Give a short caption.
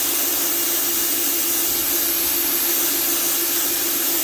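WHOLESUN 3000 PSI electric pressure washer running with the trigger held, its 25-degree fan spray hissing steadily against concrete over the steady hum of the electric pump motor.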